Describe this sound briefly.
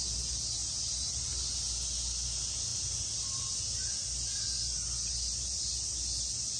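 Steady high-pitched chorus of summer insects, unbroken throughout.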